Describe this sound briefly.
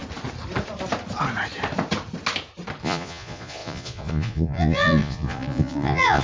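Hoof steps of a bull on a concrete floor as it is led along.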